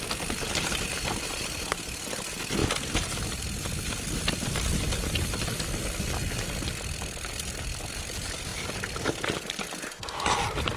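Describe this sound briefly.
Mountain bike descending a rocky forest singletrack: tyres running over dirt and stones, with irregular knocks and clatter from the bike over the rough ground.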